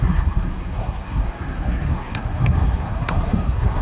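A pony's hoofbeats on the arena surface under a low, uneven rumble, with two sharp clicks in the second half.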